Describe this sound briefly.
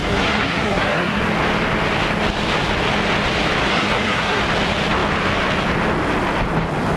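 DJI Phantom 2 quadcopter's motors and propellers buzzing steadily in flight, heard from the camera on board, mixed with wind on the microphone.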